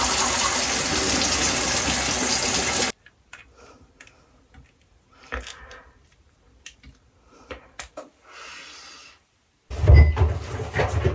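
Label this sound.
water tap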